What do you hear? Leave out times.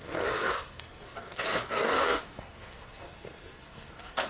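Close-up eating sounds: chewing, and chopsticks clicking against dishes.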